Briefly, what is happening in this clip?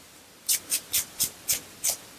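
Fingernails or a comb scratching through hair on a dry, flaky scalp in short, crisp strokes.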